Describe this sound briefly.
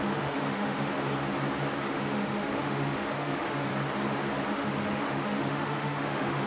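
Mastercraft metal floor fan running steadily at constant speed: an even rush of moving air over a steady low motor hum.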